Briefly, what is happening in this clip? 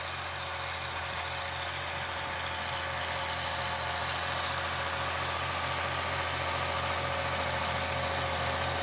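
Old farm tractor engine running steadily as it pulls a tiller through the soil, growing steadily louder as it approaches.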